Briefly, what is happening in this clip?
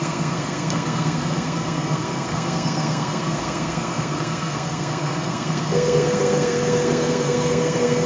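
Stepper motors whining at a steady pitch through two moves.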